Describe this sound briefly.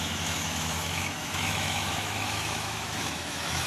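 Diesel farm tractor engines running hard under load, pulling a heavily loaded sugarcane trolley, their note shifting as they labour.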